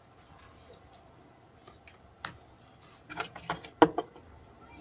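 A few light clicks and taps from an opened mobile phone's plastic frame being handled: a single tick about two and a half seconds in, then a quick cluster of clicks about three and a half to four seconds in, the last one the loudest, over quiet room tone.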